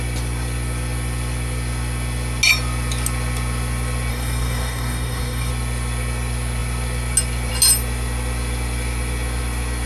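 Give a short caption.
A few sharp metallic clinks of a hand tool on the clamp screws of a shop-built indexing head as they are loosened.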